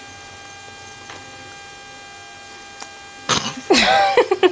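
Steady low electrical hum, then about three and a half seconds in a loud, choppy burst of a woman's laughter.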